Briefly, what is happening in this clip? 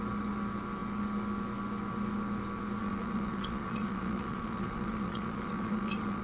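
A steady hum runs throughout with a fixed low tone and a higher tone.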